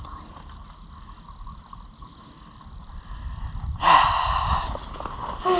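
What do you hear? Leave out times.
Low outdoor rumble and rustling of a handheld camera being carried across a grass field, with scattered light clicks.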